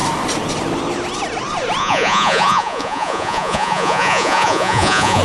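Police siren yelping, a rapid rising-and-falling wail that starts about a second in, over engines running. A sharp thump cuts across near the end.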